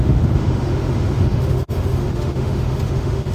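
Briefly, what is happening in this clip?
Arc welding on steel tubing: a steady crackling hiss from the arc over the low, even hum of an engine running steadily.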